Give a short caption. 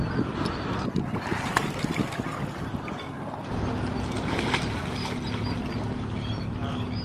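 Waterfront background noise with a few faint clicks.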